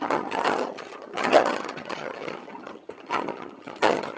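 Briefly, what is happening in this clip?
A large thin aluminum interior wall panel flexing, rattling and bumping against the trailer's doorway and shell as one man wrestles it inside.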